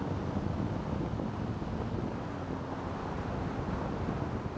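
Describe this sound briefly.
Wind rushing over the camera microphone at road speed on a BMW R 1200 GS Adventure motorcycle.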